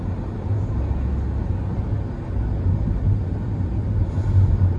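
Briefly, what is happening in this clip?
Road and engine noise of a moving car: a steady low rumble that swells a little a few times.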